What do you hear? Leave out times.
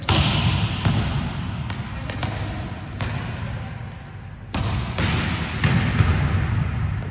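Volleyballs being hit and bouncing on a sports-hall floor: a string of sharp smacks at uneven intervals, each echoing in the hall.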